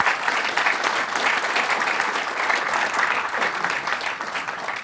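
Audience applauding: a dense, steady patter of many hands clapping, which stops suddenly near the end.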